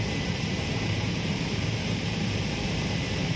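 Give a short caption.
Helicopter engine and rotor noise heard from inside the cabin in flight: a loud, steady drone with a constant high whine on top.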